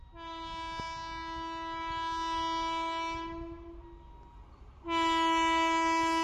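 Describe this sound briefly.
Indian Railways electric locomotive sounding its horn in two long blasts.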